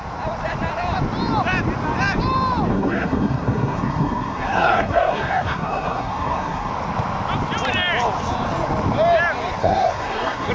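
Players shouting short calls to each other across a grass soccer field, many brief shouts one after another, over wind rumbling on the microphone.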